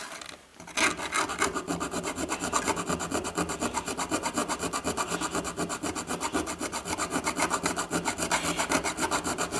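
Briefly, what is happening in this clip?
A bare hacksaw blade, held in a gloved hand, sawing through a steel nail between a plastic electrical box and a wood stud in quick, short, even strokes.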